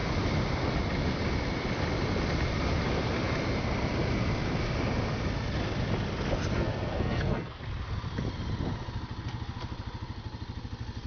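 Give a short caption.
Motorcycle engine running as the bike is ridden along a street.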